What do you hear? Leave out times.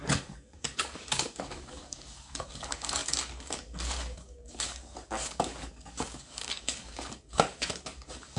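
Cardboard box being opened and its packaging handled: irregular crinkling, tearing and scraping of cardboard and plastic.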